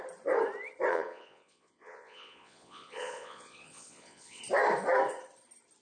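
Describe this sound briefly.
Dog barking.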